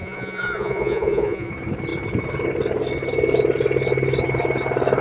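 Distant helicopter with a rapid, pulsing rotor chop over a steady engine hum, growing louder from about halfway through as it comes nearer.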